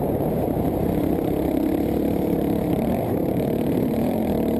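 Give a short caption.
Off-road dirt bike engine running hard, its pitch rising and falling as the throttle is opened and closed.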